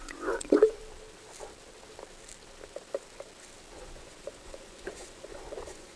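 Underwater sound through a camera housing: scattered small clicks and knocks as a spearfisher handles his speargun and its line, with one louder short gurgle about half a second in.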